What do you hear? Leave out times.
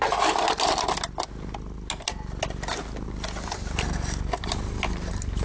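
Close-miked handling of vintage handheld film cameras: many sharp clicks, taps and light rattles of their plastic and metal parts.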